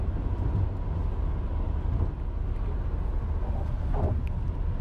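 Inside a moving car: a steady low rumble of road and engine noise while driving at night on the highway.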